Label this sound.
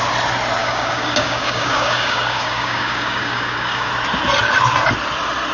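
frying food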